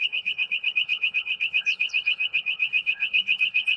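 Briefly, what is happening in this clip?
Jungle bush quail calling.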